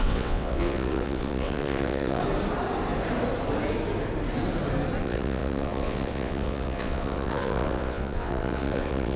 cologne, rheinauhalbinsel, schokoladenmuseum, foyer
sonntäglicher ansturm auf das schokoladenmuseum, morgens - kassenpiepsen und eine durchsage
soundmap nrw - social ambiences - city scapes - topographic field recordings